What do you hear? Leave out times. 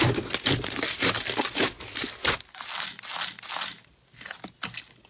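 Slime being squeezed and kneaded by hand, giving off rapid crackling clicks and pops.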